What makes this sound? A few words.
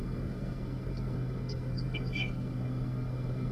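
wheel loader engine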